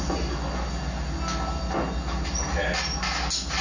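Live stage noise between songs: a steady low electrical hum from the amplified rig, with scattered clicks and knocks from instruments being handled and a little talk in the room.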